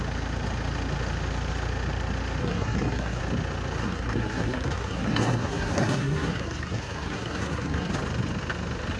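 Vehicle engine running, with a steady low hum that drops away a little under three and a half seconds in.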